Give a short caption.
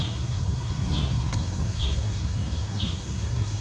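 A bird calling over and over.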